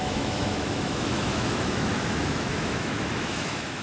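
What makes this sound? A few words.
ocean surf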